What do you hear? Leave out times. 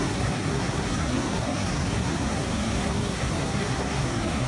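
Waterfall and rapids in flood, muddy water pouring over rock ledges in a steady low rush.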